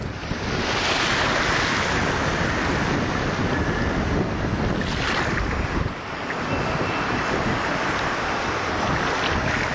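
Wind buffeting the microphone over small waves washing and foaming in shallow surf, with a couple of louder rushes of water and wind.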